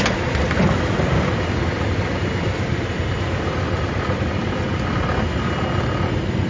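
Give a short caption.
Cessna 172's piston engine and propeller running steadily, heard from inside the cabin.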